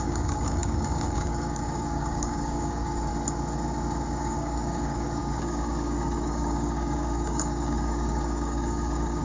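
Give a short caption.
Scattered keystrokes on a Royal Kludge RK71 mechanical keyboard with linear red switches.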